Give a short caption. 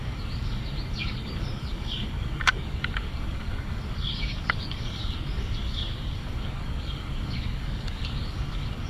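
Low steady rumble of a jet airliner flying high overhead, with small birds chirping repeatedly throughout.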